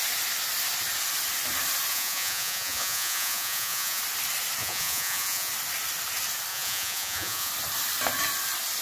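Kidneys sizzling in hot curry oil in a pot as they are stirred with a metal spoon, which knocks against the pot a few times, most clearly in the second half.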